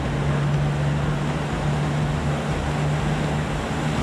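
JR Central KiHa 85 series diesel railcar's Cummins diesel engines running with a steady low hum as the train pulls slowly out of the platform.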